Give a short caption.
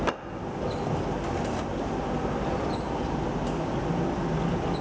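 Steady machinery noise of a workshop: a continuous rumble and hum, with a few sharp clicks.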